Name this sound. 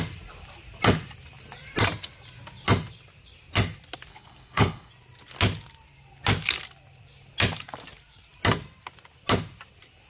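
chopping tool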